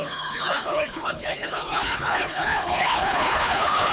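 Boxing crowd shouting and talking over one another, many voices at once, growing louder near the end.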